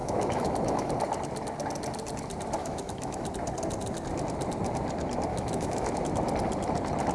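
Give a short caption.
Mountain bike descending a rough dirt trail at speed, heard from a helmet camera. Steady wind rumble on the microphone mixes with the bike rattling over the bumps and the rear freehub's fast, even ratchet clicking as it coasts.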